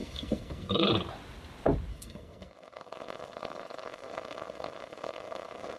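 A short high-pitched vocal sound and a sharp knock, then, from about two seconds in, a steady even hiss of pouring rain on the boat.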